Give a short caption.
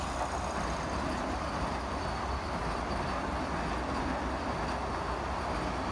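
Orange Vande Bharat Express electric trainset running through the station at speed without stopping.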